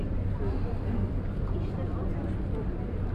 essen, kettwiger street, passengers
Gehen in der Einkaufszone. Schritte und Bemerkungen von Fussgängern an einem frühen Nachmittag.
Walking in the shopping zone.
Projekt - Stadtklang//: Hörorte - topographic field recordings and social ambiences
Essen, Germany, 9 June 2011